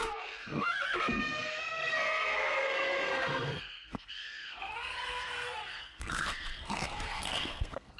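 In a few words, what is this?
chicken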